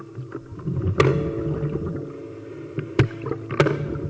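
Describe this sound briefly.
Muffled water movement heard through an underwater microphone: a churning low rumble with several sharp clicks and knocks, over steady held tones.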